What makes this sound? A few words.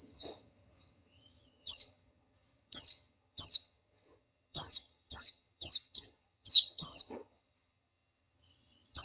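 white-eye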